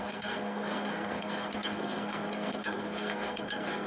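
Click-type torque wrench clicking as each cam plate bolt on a Milwaukee-Eight engine reaches its set torque: four sharp double clicks, roughly one a second.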